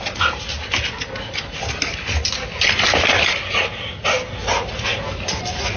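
Two dogs, a German Shepherd and a pale husky-type dog, play-fighting: short dog vocalizations over the scuffle, with a louder flurry about two and a half seconds in.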